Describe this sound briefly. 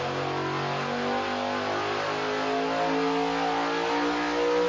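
GM 4.8-litre Gen IV LS V8 on an engine dyno making a full-throttle pull.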